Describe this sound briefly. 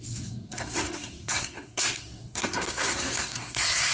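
A steel camping-knife blade slicing through a sheet of lined notebook paper in repeated strokes.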